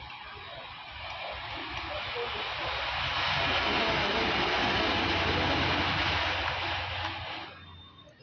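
Engine noise of a passing vehicle, swelling for about five seconds and then fading, cut off suddenly just before the end.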